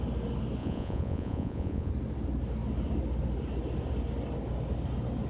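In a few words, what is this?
machinery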